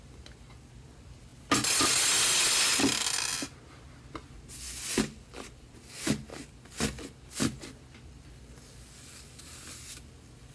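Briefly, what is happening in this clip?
Slime being kneaded, pressed and pulled apart by hand: a dense string of sticky pops, clicks and crackles.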